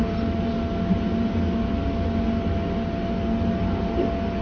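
Electric inflator blower of a bounce house running steadily: a constant whir with a faint, unchanging high tone.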